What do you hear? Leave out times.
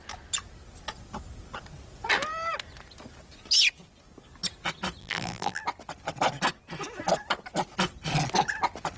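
Monkeys screeching.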